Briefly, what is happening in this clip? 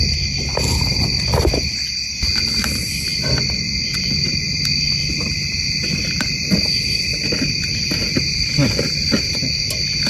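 Steady insect chorus, a high even buzzing trill.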